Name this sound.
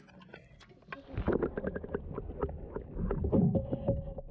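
water sloshing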